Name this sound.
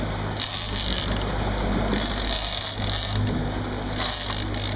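fishing reel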